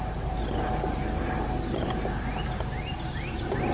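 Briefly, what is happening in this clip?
Rail maintenance-of-way track machines running as they roll slowly along the track.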